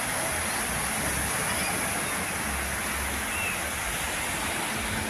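Small sea waves breaking and washing up a sandy shore: a steady rush of surf.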